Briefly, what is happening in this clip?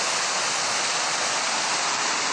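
Water running and splashing in a garden water channel and fountain: a loud, steady rush.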